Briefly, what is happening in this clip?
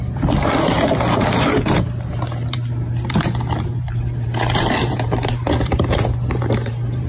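Cardboard box and clear plastic packaging being handled and rustled: irregular crinkling and scraping with an occasional sharp knock, over a steady low hum.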